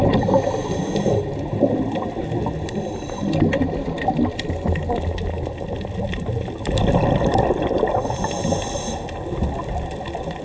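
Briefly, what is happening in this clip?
Scuba diver breathing through a regulator, heard underwater.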